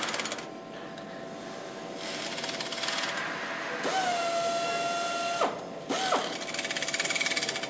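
Assembly-line factory noise of power tools and machinery. About three and a half seconds in, a steady electric tone sounds for about a second and a half, then briefly once more.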